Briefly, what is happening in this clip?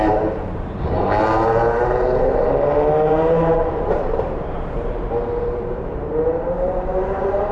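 Engines of passing vehicles accelerating, their pitch rising several times.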